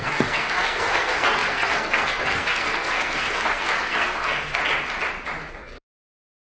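Audience applauding: dense clapping that starts at once, eases a little towards the end and cuts off suddenly about six seconds in.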